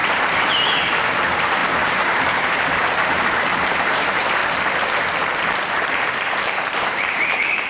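Theatre audience applauding, dense steady clapping with a couple of short high calls from the crowd about half a second in and near the end; the applause begins to thin out toward the end.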